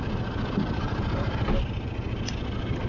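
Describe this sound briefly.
Small boat's outboard motor idling steadily, with a few light knocks and clicks over it.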